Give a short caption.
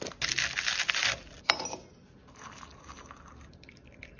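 Kitchen clatter as ingredients are tipped into a glazed clay cooking pot: clinks and knocks of pottery and dishes in short bursts with pauses between, and a few sharp clicks.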